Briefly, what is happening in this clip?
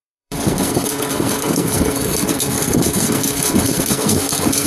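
Double-wire chain link fence making machine running: a steady motor hum under rapid, continuous metallic clattering from the wire-weaving mechanism.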